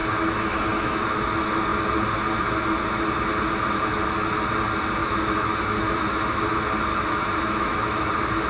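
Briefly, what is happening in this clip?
Hot air rework station blowing steadily, heating a small component so it can be desoldered from a logic board.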